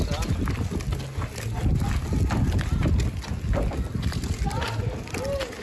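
Footsteps of an adult and a small child running and climbing up the wooden stair treads of an iron footbridge: a run of irregular knocks.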